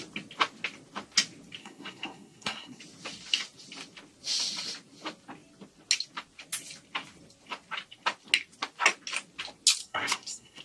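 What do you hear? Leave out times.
Close-miked chewing of a large peeled prawn.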